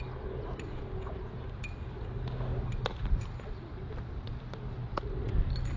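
Scattered sharp knocks and pings, some with a brief metallic ring, over a steady low rumble; two louder cracks come a little past the middle.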